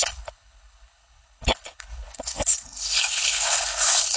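A few light clicks, then from about two seconds in a crackling, tearing noise that grows: stickers being peeled off a roll of paper stickers.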